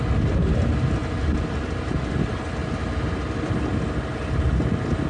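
Motor cruiser's engine running steadily at low cruising speed, a low hum with a row of faint steady tones above it, with wind buffeting the microphone in irregular low thumps.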